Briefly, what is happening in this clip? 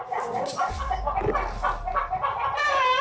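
Chickens clucking: a run of short calls.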